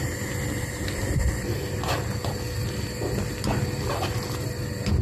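Instant noodles cooking in a pan of bubbling water, a faint steady simmer, with a few scattered clicks and taps and a dull thump near the end.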